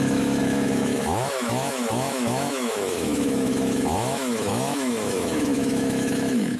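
Daewoo DACS 5820 XT two-stroke chainsaw engine running with its air filter removed: idling, then blipped quickly about five times and later about three more, each rev dropping straight back to idle. With the filter off the throttle releases at once; the clogged air filter had been making it hang open. The engine stops abruptly near the end.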